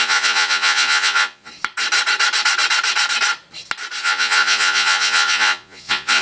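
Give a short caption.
Valve face being ground against its seat with lapping compound, a hand-spun suction-cup lapping stick rubbed back and forth on a 1984 10HP Briggs and Stratton engine valve.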